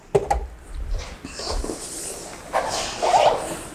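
A dumbbell set down with a sharp knock, then low thumps and rustling as a person gets down onto a floor exercise mat.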